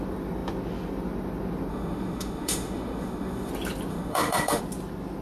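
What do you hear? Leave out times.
Milk poured from a jug into a plastic measuring cup and tipped into a mixing bowl.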